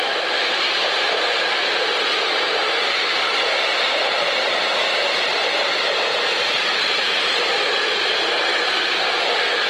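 Container freight train rolling past at a steady speed: an even, unbroken rushing noise of wagon wheels on the rails.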